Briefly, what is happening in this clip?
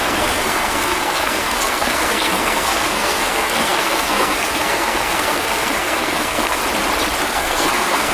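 Water in a stream flowing steadily and evenly.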